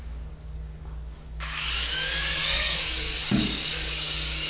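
Small toy helicopter's electric propeller motor whirring, starting about one and a half seconds in as a high whine that climbs slightly in pitch and then holds steady. A short thump about three and a half seconds in.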